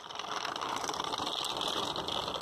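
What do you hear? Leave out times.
Bicycle rolling along a rough, cracked path and gravel, a busy rattling noise full of fine ticks, louder at moments.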